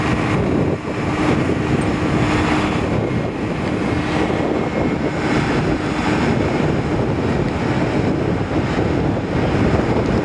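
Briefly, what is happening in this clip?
Wind buffeting the microphone in gusts over a steady outdoor rumble.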